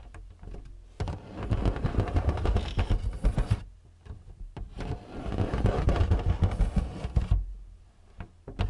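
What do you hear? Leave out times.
Fingertips rapidly tapping and scratching on the plastic casing and paper-support flap of a printer-scanner.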